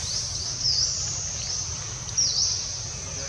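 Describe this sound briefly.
Outdoor ambience.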